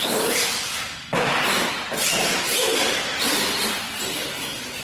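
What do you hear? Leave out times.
Radio-controlled monster truck driving on a concrete floor: its electric motor whines as the throttle is worked, tyres scrub on the concrete, and there are a few sharp knocks, with people's voices in the background.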